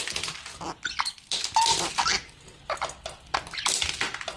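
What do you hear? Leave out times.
Budgerigar chattering softly: a busy run of short high chirps, squeaks and clicks.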